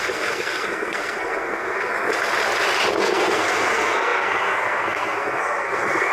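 Steady rush of wind and road noise from a moving car, with wind buffeting the microphone and a brief swell about three seconds in.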